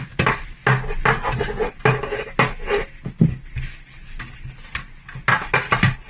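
A hand rubbing butter over a metal baking tray, the tray knocking and scraping on the worktop in irregular taps as it is pushed around.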